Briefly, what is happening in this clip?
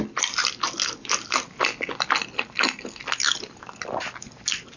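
Close-miked eating sounds.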